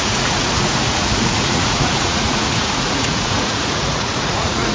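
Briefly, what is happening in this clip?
Loud, steady rush of floodwater pouring over a washed-out road edge into the collapse.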